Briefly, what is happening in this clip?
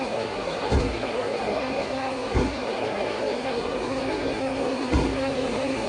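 Small model wheat thresher running steadily with a constant whirring hum and noise.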